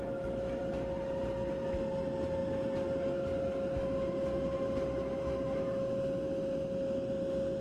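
Road sweeper truck's high-pressure washing system running: a steady machine drone with one constant whine, with the hiss of a hand-held lance spraying a high-pressure water jet onto wet asphalt.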